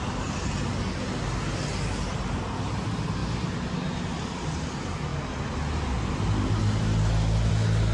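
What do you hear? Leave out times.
City buses and other road traffic passing close by: engines running and tyre noise.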